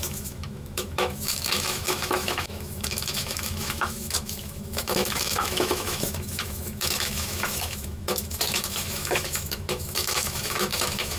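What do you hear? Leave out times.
Blocks of fresh gym chalk crushed and crumbled between fingers: a dense, irregular run of dry crunches and crackles as the blocks break and the powder crumbles.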